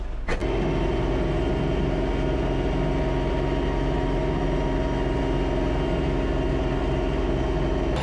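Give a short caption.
Kioti DK5310SE diesel tractor running steadily under load while pulling a PTO rototiller through the soil.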